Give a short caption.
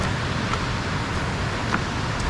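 Steady rushing of a stream's flowing water, with scattered faint clicks.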